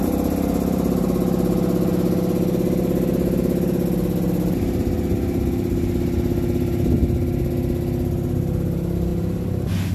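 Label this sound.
air compressor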